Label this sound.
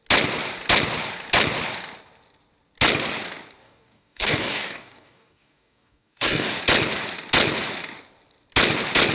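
rifle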